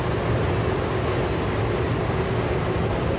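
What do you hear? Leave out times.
Steady low rumble of background noise in a large indoor arena, even throughout.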